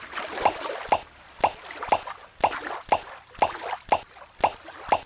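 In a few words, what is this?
plop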